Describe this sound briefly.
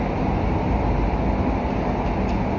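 Steady rushing mechanical background noise.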